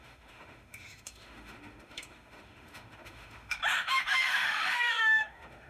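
A rooster crows once about three and a half seconds in, a loud call of under two seconds whose pitch falls at the end. Before it there are a few light clinks of a fork on a plate.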